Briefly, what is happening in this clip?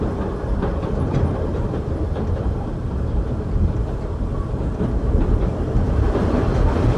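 Inside a passenger coach of the Oigawa Railway Ikawa Line running, with wheels clacking over rail joints under a steady rumble.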